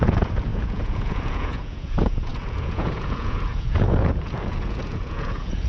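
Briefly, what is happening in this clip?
Specialized Demo downhill mountain bike ridden fast down a dirt trail: tyres rolling and crunching over dirt, the bike rattling and knocking repeatedly over bumps and landings, under a heavy rush of wind on the camera microphone.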